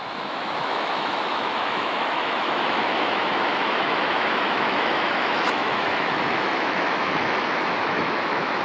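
Steady rush of a mountain waterfall cascading down a gorge.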